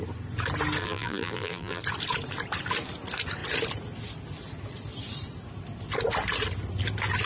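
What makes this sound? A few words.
water pouring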